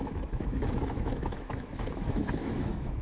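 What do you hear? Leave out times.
Transition Sentinel mountain bike riding down a dirt trail: tyres rolling over rough ground, with frequent clicks, knocks and rattles from the bike over bumps, and wind rushing over the microphone.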